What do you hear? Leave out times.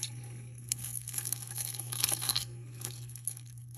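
Hands untangling beaded necklaces and metal chains.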